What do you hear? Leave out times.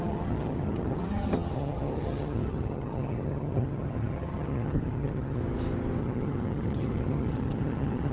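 An engine running steadily at constant speed.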